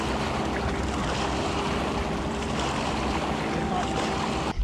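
Steady hiss of wind and lapping water on an open bass boat deck, with a faint steady hum underneath. It cuts off abruptly near the end.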